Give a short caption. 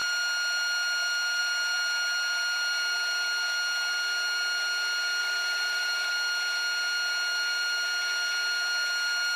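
Band saw and dust-extraction shop vacuum running with a steady high-pitched whine while the saw slices slabs from a log.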